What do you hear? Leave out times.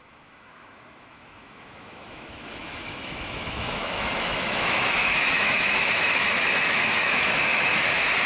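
A 16-car JR Central 700 series Shinkansen passing on a viaduct.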